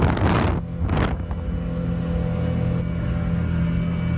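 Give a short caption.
Outboard motor of a small speedboat running at speed, a steady engine drone.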